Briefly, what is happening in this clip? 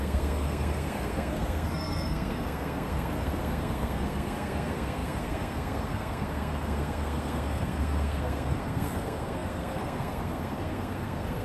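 City street traffic noise: a steady wash of passing vehicles with a low rumble that swells and fades.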